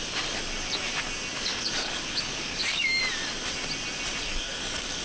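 Small birds chirping in short high calls, with one clear falling call about two and a half seconds in, over a steady outdoor hiss. A few soft steps on grass as sandals are stepped out of.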